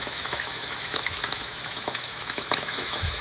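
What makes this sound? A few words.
frying chicken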